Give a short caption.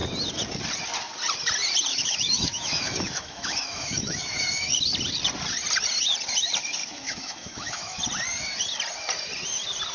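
Several radio-controlled off-road cars racing around a dirt track, their motors whining high and swooping up and down in pitch as they speed up and slow down.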